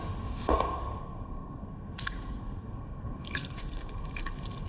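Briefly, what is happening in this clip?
Liquid dripping in single drops.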